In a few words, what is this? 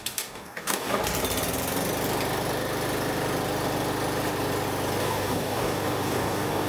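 lawn mower engine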